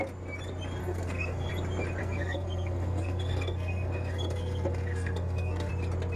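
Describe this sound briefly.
Caterpillar D10 crawler dozer's V12 diesel running under heavy load with a steady low drone. Its steel tracks add scattered high squeaks and clicks, and soil crunches as the single ripper shank breaks through hardpan.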